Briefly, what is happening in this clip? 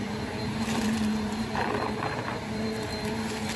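Upright bagless vacuum cleaner running steadily with a high motor whine, while sequins and confetti crackle and rattle now and then as it sucks them up from the rug.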